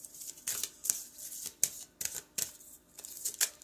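Oracle cards being shuffled by hand: a run of short, crisp card strokes, about three or four a second, unevenly spaced.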